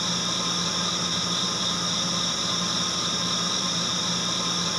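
Steady, unchanging hiss with a low hum underneath.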